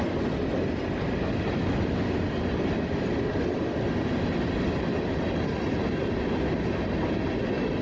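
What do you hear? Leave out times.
Freight train of covered hopper cars rolling steadily past, a continuous, even rumble of cars and wheels on the rails.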